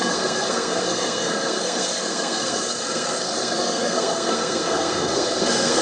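BR Standard Class 5 steam locomotive hissing steadily as steam blows out around its cylinders, getting sharper near the end.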